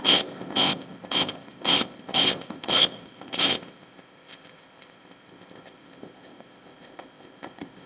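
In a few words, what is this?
ratchet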